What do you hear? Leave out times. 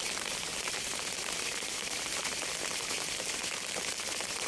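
Steady rain falling, a dense patter of fine drops.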